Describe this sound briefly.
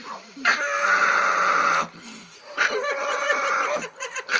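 Puppy screaming in long, loud, shrill squeals while its nails are clipped, a protest at being held for the trim.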